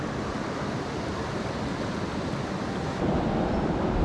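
Rushing water of a fast mountain river running through rapids: a steady wash of noise that gets a little louder and fuller about three seconds in.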